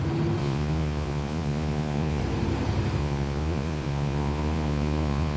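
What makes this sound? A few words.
bus engine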